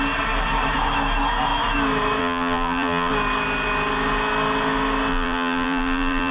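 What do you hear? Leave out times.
Race-tuned BMC A-series four-cylinder engine of a classic Mini race car heard from inside the cabin at full throttle, its note climbing steadily and dropping back at several gear changes.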